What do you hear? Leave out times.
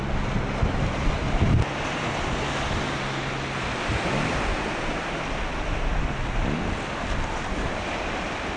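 Wind buffeting the microphone over the wash of choppy sea water, gusting hardest in the first two-thirds.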